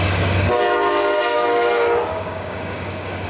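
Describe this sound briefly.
A diesel locomotive's multi-chime air horn sounds a run of blasts, long, long, short, long, in the grade-crossing pattern.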